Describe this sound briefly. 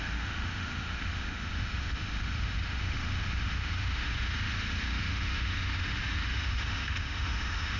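Go-kart engine running at race pace over a heavy low rumble.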